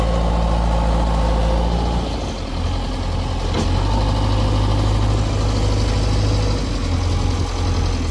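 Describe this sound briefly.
JCB 3DX backhoe loader's diesel engine working, its revs rising and falling again and again under load.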